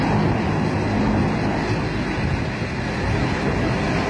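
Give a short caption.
Twin-engine turboprop airliner taxiing close by, its engines and propellers giving a steady, continuous drone with a low hum.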